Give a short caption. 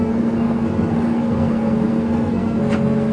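Hydraulic excavator's diesel engine running steadily under digging load, with a steady hum from the hydraulics that shifts slightly as the boom and bucket work; a few faint knocks.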